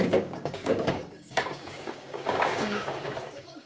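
Handling noise from a cardboard advent calendar box being picked up and moved: a run of sharp knocks and rustles in the first second and a half, then quieter rustling, with voices.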